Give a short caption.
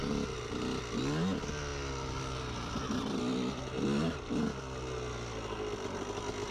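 2003 Honda CR125R's 125 cc single-cylinder two-stroke engine being ridden hard, its pitch climbing and dropping back again and again as the throttle is worked.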